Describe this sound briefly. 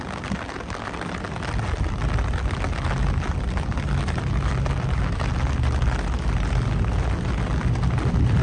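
Steady hiss of rain on a city street.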